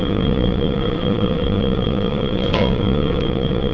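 Hydraulic compression testing machine running steadily as it loads a brick, with a constant hum and a thin high whine from its pump motor. A faint brief click comes near three seconds in.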